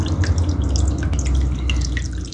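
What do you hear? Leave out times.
Small decorative cascade fountain.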